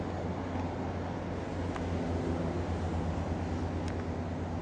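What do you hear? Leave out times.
Steady low mechanical drone of distant engine machinery, an even hum with no change in pace.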